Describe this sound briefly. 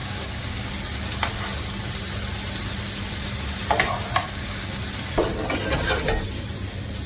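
Chicken pieces sizzling in a frying pan while tongs lift them out.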